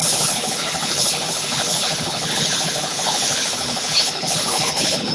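Compressed air hissing in a paint shop, as from a paint spray gun, starting abruptly and breaking off briefly a few times in the second half, with a motor running steadily underneath.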